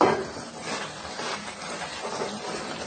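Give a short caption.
Wooden spatula stirring and scraping crumbled goat blood fry around a stainless steel pan, with a light sizzle of the mixture frying dry.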